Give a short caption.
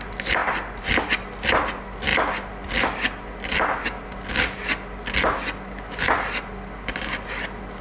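Kitchen knife chopping onion on a plastic cutting board.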